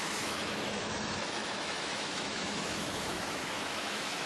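Steady rush of splashing water from a large outdoor fountain jet.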